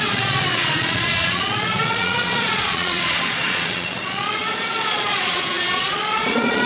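Factory machinery running: a whining tone with many overtones that slowly rises and falls in pitch every two to three seconds.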